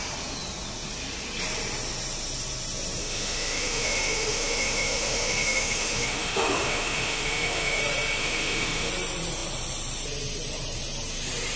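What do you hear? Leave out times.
Spindle of an FW-1325 CNC router running at high speed while its bit engraves a board: a steady high whine with cutting hiss. The level jumps abruptly a few times.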